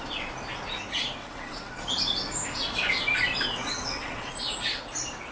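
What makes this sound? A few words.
songbird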